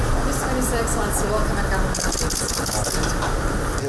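Camera shutters clicking in rapid bursts, the densest run about halfway through, over people talking.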